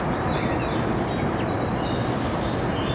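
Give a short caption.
Many small birds chirping and singing over a steady background noise, with a few faint sharp clicks.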